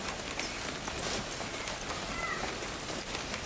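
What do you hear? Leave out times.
Pram wheels rolling and rattling over brick paving.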